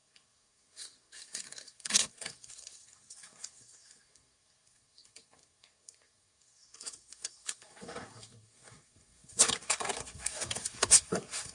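Ferrets moving about a wooden hutch: a few sharp clicks and scratches of claws on the boards, then, after a quiet spell, a busy stretch of scratching, scrabbling and rustling through wood-shaving bedding that grows louder toward the end.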